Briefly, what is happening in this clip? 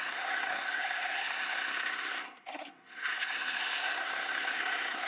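A tool rasping against wood in long bouts.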